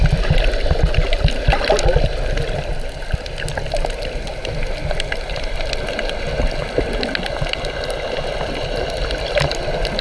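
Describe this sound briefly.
Muffled underwater water noise heard through a GoPro held below the surface: steady sloshing and gurgling with scattered small clicks.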